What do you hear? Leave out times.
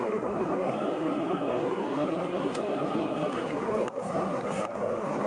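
Budd-built R32 subway car running at speed through a tunnel, heard from inside the front car.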